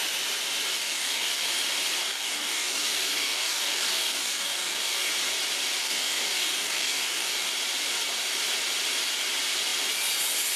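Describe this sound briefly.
Makita portable table saw ripping a long reclaimed floorboard: a continuous motor and blade whine over wood-cutting noise.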